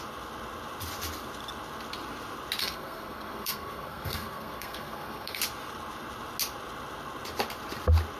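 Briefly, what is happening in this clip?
Sharp metallic clicks and light knocks from a Tokyo Marui SAA.45 Artillery replica single-action revolver being handled while it is loaded with dummy cartridges.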